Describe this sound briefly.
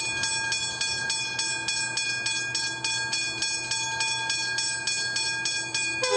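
Level crossing warning bells (Westinghouse hybrid bells) ringing rapidly and steadily while the crossing is activated.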